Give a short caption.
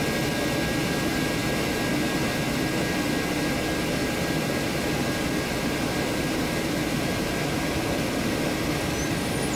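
Hanshin RCH-7 rotary screw air compressor running steadily: an even mechanical drone with a thin, steady whine over it.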